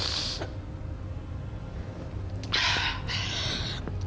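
A crying woman sniffing and drawing tearful breaths: one short sharp inhale at the start and a longer, louder one about three quarters of the way through, over a low steady hum.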